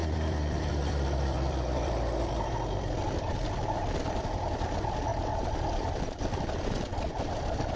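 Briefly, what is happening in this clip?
80cc two-stroke motorised bicycle engine running steadily at speed.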